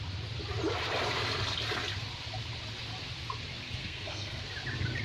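Water rushing and splashing into a pond for about a second, starting about a second in, over a steady low hum.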